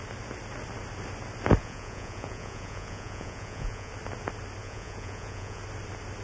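Steady hiss and low hum of an old film soundtrack, with one sharp click about one and a half seconds in and a couple of faint ticks later.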